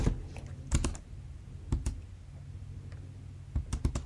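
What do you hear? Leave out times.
Computer keyboard typing: a few short bursts of key clicks with pauses between.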